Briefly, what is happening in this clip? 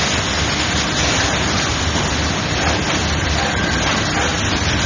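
Kitchen towel paper production line running.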